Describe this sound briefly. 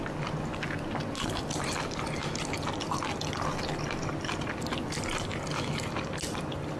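Close-miked chewing of spicy tteokbokki and boneless chicken feet: wet mouth sounds and many short clicks.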